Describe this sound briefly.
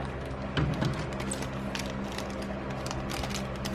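Foil wrapper of a Magic: The Gathering set booster pack crinkling and tearing open in the hands.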